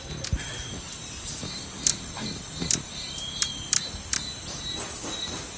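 Jacobin hummingbird calling: about a dozen short, high-pitched squeaks at irregular intervals over a faint steady hiss.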